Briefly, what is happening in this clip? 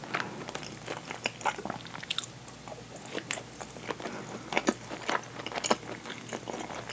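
Close-miked eating of curry and rice: a wooden spoon scraping and tapping in a ceramic bowl, with chewing, biting and occasional crunching.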